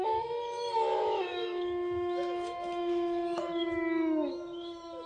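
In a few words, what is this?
dog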